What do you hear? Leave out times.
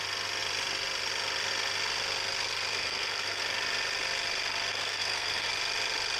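A steady mechanical whirring hiss with a low hum underneath, slowly growing louder.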